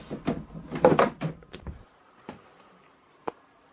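Framed art prints knocking and clattering against each other as they are flipped through in a box: a quick run of knocks over the first two seconds, then two single knocks about a second apart.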